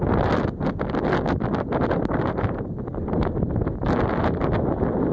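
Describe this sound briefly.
Wind buffeting the camera's microphone in uneven gusts.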